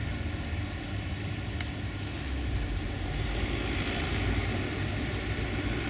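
Steady low rumble of a train running, with a faint click about two seconds in.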